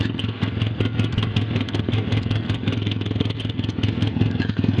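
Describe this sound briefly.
Honda CA77 Dream 305's air-cooled parallel-twin engine running steadily just after a jump-start, with no odd mechanical noises.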